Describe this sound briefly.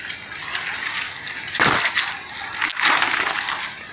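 Rustling of dry leaves and twigs in forest undergrowth.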